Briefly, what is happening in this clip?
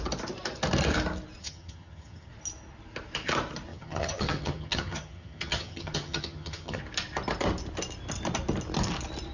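Irregular clicks, knocks and rattles of things being handled.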